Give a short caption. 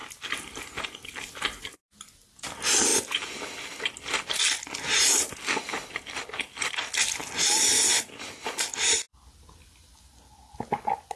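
Close-miked eating of spicy whelk and cucumber noodle salad: wet chewing and crunching.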